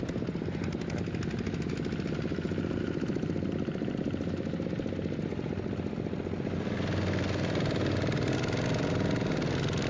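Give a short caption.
Single-cylinder diesel engine of a two-wheel walking tractor running loudly and steadily under load as it hauls a loaded trailer through a muddy rice paddy.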